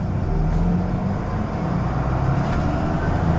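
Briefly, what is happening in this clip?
Mitsubishi Fuso Aero Midi city bus's diesel engine pulling away and accelerating, heard from inside the cabin.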